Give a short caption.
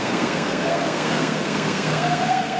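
Rough, churning whitewater of a fast canal current and boat wakes, a steady rushing wash.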